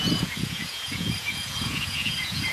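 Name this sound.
birds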